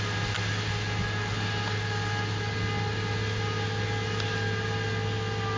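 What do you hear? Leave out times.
Diesel engine of a Terex mobile crane running steadily under load while hoisting a suspended air-conditioning unit.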